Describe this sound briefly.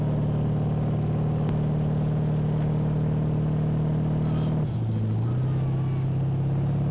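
Motorboat engine running steadily at towing speed, with rushing wake water.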